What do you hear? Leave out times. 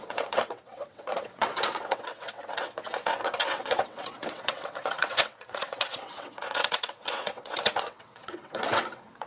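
Hard plastic parts of a stripped-down inkjet printer chassis clicking and rattling as they are handled by hand: a dense, irregular run of small clicks and clatters.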